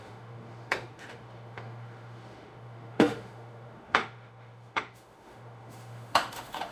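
Metal spoon and fork clinking and knocking against a stainless steel frying pan and a ceramic plate while chicken in cream sauce is served out. About half a dozen sharp clinks, the loudest about three and six seconds in, with a quick run of them near the end, over a low steady hum.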